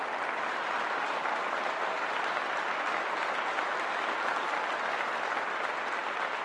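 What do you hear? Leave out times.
Audience applauding steadily, just after the orchestra's last low note stops.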